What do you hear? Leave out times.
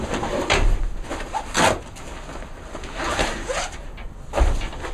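Ruger 10/22 Takedown's padded nylon carrying case being unzipped and opened: a series of short zipper pulls, fabric swishes and scrapes as the case is handled.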